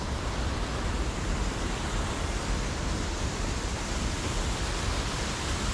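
Steady, loud rushing noise with a fluttering low rumble underneath, with no separate strikes or calls standing out.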